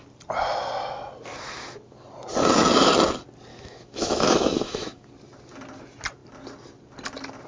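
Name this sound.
eating noodles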